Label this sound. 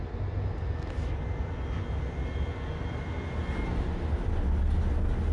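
elevator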